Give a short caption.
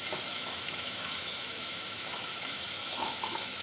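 Chopped onions and tomatoes frying in oil in an open pressure cooker on a gas stove, with a steady sizzle. A few light clicks and knocks come over it.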